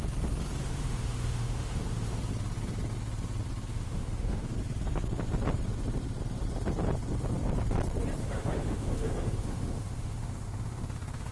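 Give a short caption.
Motorcycle engine running steadily while riding along a road.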